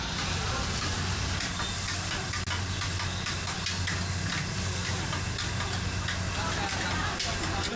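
Metal spatula scraping and clanking against a wok while fried rice is stir-fried, in quick irregular strikes, over sizzling and a steady low hum.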